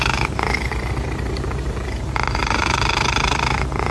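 Domestic cat purring steadily while being scratched around the head and cheeks. The purr is faint, and it swells louder twice, at the start and again past the midpoint.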